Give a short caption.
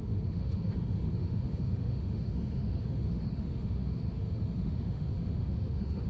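Airliner cabin noise in an Airbus A350-1000 in flight: a steady low rumble of airflow and engines, with faint steady whines above it.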